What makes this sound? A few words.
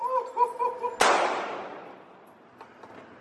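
pistol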